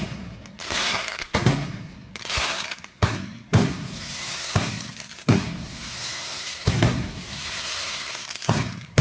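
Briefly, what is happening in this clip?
Firework cake firing its shots in quick succession.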